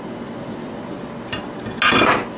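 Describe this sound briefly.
Scattered clicks and taps of kitchen utensils, a salt-and-pepper grinder and tongs, handled over a cutting board.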